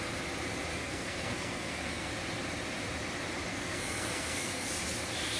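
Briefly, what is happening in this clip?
Steady mechanical hum of a 5-axis mill-turn machine running, with a faint steady whine underneath.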